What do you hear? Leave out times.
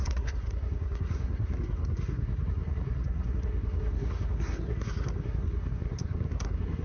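Polaris RZR side-by-side's engine running under load on a rough climb.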